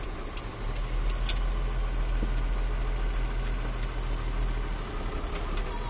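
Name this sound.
car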